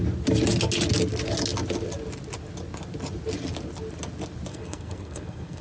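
Bearded dragon scrambling into a bowl of salad greens: a burst of claw scratches and leaf rustling about half a second in, then scattered small clicks and crackles as it moves among the leaves.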